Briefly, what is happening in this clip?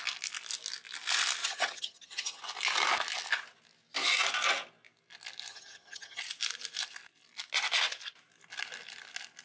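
Plastic packaging of an instant noodle pack crinkling and tearing as it is opened and handled, with the noodle block's clear plastic tray and the inner packets crackling. It comes in irregular bursts with short pauses between them.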